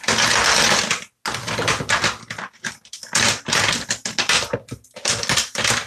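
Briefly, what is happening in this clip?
Rapid, irregular clattering and rustling of small plastic makeup items, lipstick and lip gloss tubes, being rummaged through close to the microphone. It comes in bursts with short pauses.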